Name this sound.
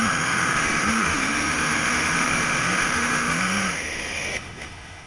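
motorcycle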